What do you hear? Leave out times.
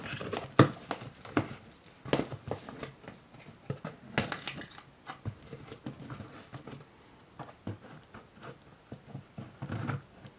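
Hands handling and opening a taped cardboard shipping box: irregular taps, scrapes and rustles of cardboard, with packing tape being worked loose.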